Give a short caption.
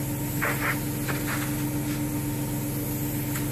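Truck-mounted carpet-cleaning unit running with a steady hum, while the hand-held upholstery extraction tool draws hissing suction across microfiber fabric in strokes.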